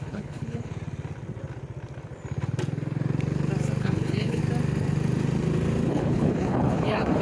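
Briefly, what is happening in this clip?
Motorcycle engine running while riding along a town street.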